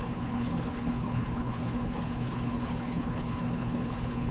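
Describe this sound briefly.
Carrier WeatherMaker heat pump outdoor unit running in heating mode with a steady hum and fan noise.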